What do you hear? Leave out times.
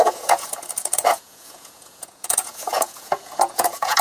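Car scissor jack handled with its crank handle: a run of light metal clicks and rattles.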